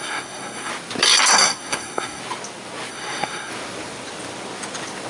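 A brief clatter of objects being handled, about a second in, followed by a few light knocks and clicks.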